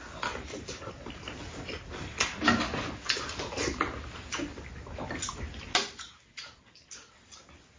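Eating sounds: wet chewing and lip smacking, with light clicks of spoons and chopsticks on bowls, coming irregularly and thinning out near the end.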